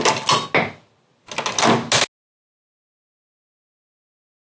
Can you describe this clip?
Manija puerta
casa, acero, puerta